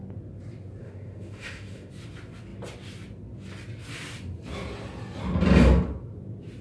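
Objects being handled on top of a tall wardrobe: rustling and light knocks, then a louder thump about five and a half seconds in as something is lifted down.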